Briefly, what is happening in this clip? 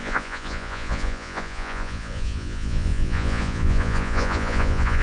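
Mountain bike riding a rough trail: tyres crunching over gravel and stones, with rapid clicks and rattles from the bike and wind rumbling on the microphone.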